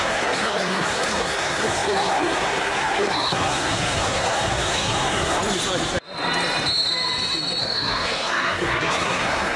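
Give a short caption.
Basketball being dribbled on a hardwood gym court, with short sneaker squeaks and players and spectators calling out over a steady background of voices in the hall.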